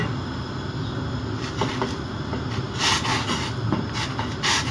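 Water boiling in a stainless steel pot with an egg poaching in a ladle held in it: a steady bubbling hiss. Short louder splashing noises come about three seconds in and again near the end, as the ladle shifts in the water.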